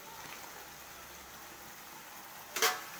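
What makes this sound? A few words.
ladle and pan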